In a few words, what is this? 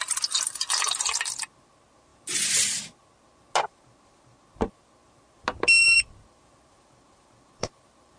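liquid pouring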